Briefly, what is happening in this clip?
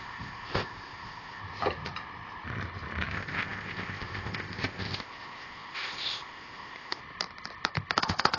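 A spoon stirring rapidly in a stainless steel camp mug.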